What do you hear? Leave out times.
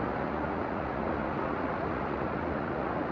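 River rapids rushing, a steady even noise that doesn't change.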